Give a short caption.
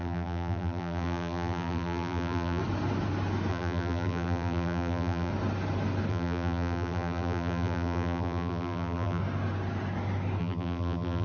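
SLA resin 3D printer running: a steady machine hum and fan noise with a strong low drone.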